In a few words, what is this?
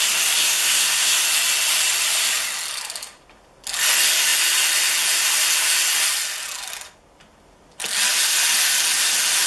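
power tool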